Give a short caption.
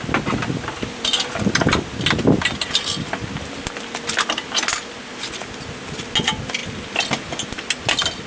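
Irregular metallic clinks and knocks from the engine hoist's chain and the hanging V6 engine bumping metal parts as it is guided down into the engine bay, over a faint steady hum.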